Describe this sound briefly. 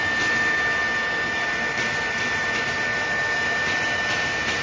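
2008 ShopSabre 4896 CNC router cutting a sheet: the 4 HP, 18,000 RPM spindle running with a steady high whine over a steady rush of air from the dust extraction.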